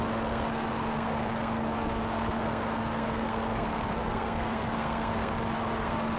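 Electric motor and pusher propeller of a ParkZone F-27C Stryker foam flying wing, picked up by the onboard camera in flight: a steady buzzing hum under heavy wind rush. The sound is loud enough to overload the microphone.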